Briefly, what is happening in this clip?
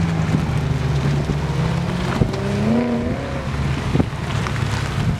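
Sports car engines accelerating hard past one after another, the engine note climbing and dropping with gear changes.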